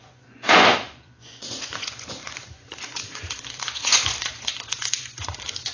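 Foil wrapper of a trading-card pack crinkling and tearing as it is handled and ripped open, in irregular crackly rustles. There is one short, loud noise about half a second in.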